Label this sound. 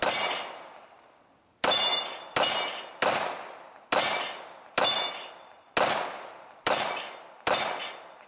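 pistol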